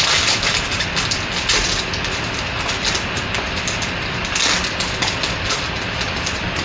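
Foil trading-card pack wrapper crinkling and tearing as it is peeled open by hand, with a few sharper crackles, the loudest about one and a half and four and a half seconds in.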